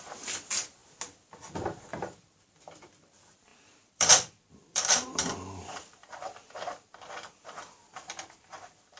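Irregular scrapes and clicks from a small hand tool working at the metal head of a wooden rifling bench used to rifle a muzzleloader barrel, loudest about halfway through.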